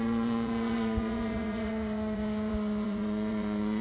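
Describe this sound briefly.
Propeller engine of a 50–60cc-class Hangar 9 Pitts S-2B RC biplane in flight. It runs at a steady high pitch after opening up just as the sound begins.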